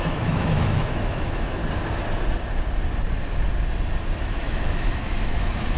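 Steady rumble of a long freight train of auto rack cars rolling away past a grade crossing. Near the end a car comes up and drives over the crossing.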